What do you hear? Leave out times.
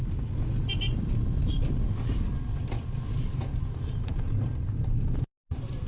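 Ride in a battery e-rickshaw (toto) on a rough lane: a steady low rumble of wind buffeting the phone's microphone and the vehicle rattling over the road.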